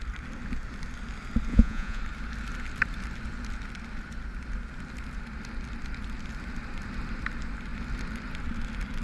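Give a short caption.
Steady hiss of bicycle tyres rolling on a wet road in rain, with a low wind rumble that swells now and then and scattered sharp ticks of raindrops hitting the camera housing.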